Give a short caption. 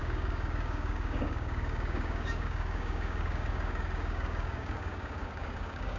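A motor idles steadily.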